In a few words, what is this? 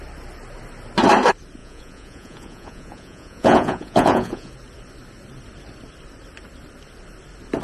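knocking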